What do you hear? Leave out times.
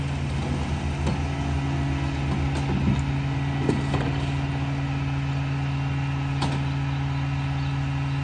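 Rear-loader garbage truck's engine idling steadily.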